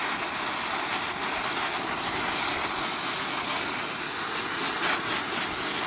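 Bernzomatic hand torch burning with a steady rushing flame that starts abruptly, heating the end of a polyethylene well pipe to soften it for a barbed fitting.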